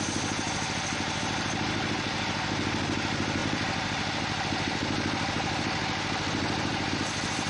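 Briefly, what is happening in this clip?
Sawmill bandsaw running steadily, its blade cutting lengthwise through a trembesi (rain tree) log.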